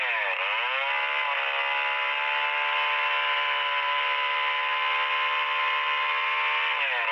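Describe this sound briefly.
STIHL 070 two-stroke chainsaw running at full throttle while ripping a Merbau hardwood log lengthwise.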